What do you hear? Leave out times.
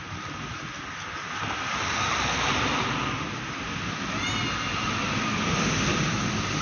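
Street traffic.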